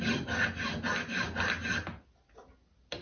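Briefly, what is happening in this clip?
Hand filing of a small metal watch-case part with a flat file: short, uneven rasping strokes.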